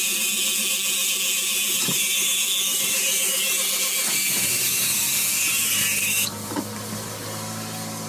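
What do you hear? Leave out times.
1979 Plymouth Horizon TC3's 1.7-litre four-cylinder engine cold-starting after sitting a week near freezing.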